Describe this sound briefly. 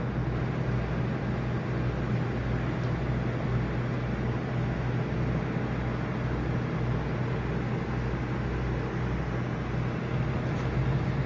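Tugboat's diesel engine running steadily: a deep hum with a regular low throb.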